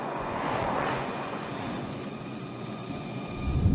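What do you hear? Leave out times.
Mercedes-Benz G-Class SUV driving on a test track: engine and tyre noise.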